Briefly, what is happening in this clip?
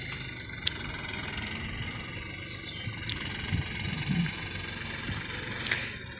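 Mahindra 275 tractor's diesel engine running, its note swelling and easing off several times.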